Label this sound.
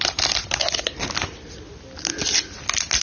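card pack wrapper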